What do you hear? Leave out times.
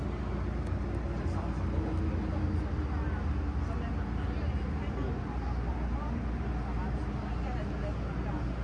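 MTR M-train electric multiple unit running between stations, heard from inside the car.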